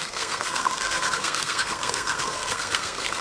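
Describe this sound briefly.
Vigor LM spinning reel being cranked steadily by hand, its gears and rotor whirring with a fast, even ticking as braided line winds onto the spool.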